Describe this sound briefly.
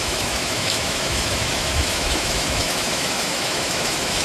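Rain falling steadily and slowly getting heavier.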